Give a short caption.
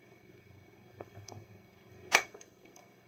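Light plastic clicks from a toy fire truck's cab door and parts being worked by hand.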